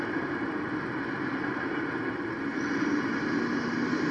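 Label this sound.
vehicle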